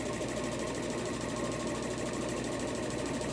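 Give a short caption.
Automatic toilet paper maxi roll production machinery running steadily, a dense mechanical clatter with a constant whine.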